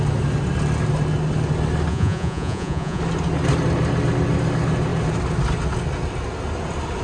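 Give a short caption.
Gulfstream IV's Rolls-Royce Tay turbofans at takeoff power, heard from inside the cockpit during the takeoff roll.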